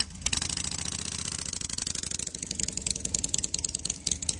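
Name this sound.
motorcycle engine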